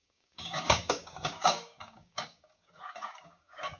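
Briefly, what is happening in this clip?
Stanley Base Camp stainless steel cook set being handled and strapped with its bungee cord: irregular clinks, knocks and rattles of the nested pot, lid and contents, in short clusters with brief pauses.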